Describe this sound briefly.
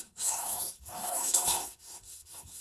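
Steel knife edge scraped back and forth across a diamond sharpening stone in a Hapstone T1 guided sharpener: a long, steady run of quick scraping strokes.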